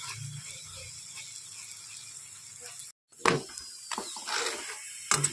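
Paratha sizzling in hot oil in a frying pan, a steady hiss. From about three and a half seconds in, a steel spatula scrapes and knocks against the pan four times, the first stroke the loudest.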